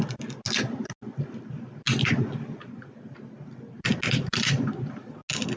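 Cooked crab leg shells being cracked and snapped apart: sharp cracks in several bunches, about every second or two.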